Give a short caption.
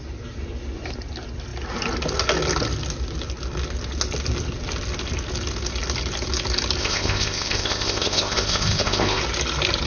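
Kitchen faucet running a stream of water into a plastic mop bucket standing in a stainless steel sink, filling it with sudsy cleaning water.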